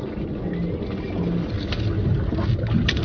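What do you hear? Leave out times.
Wind rumbling on the microphone aboard a small fishing boat.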